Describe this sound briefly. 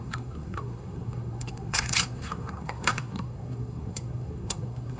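M2 screws being driven with a small precision screwdriver through a keyboard's bottom plate into its 3D-printed plastic shell: faint scattered clicks and a few short scrapes.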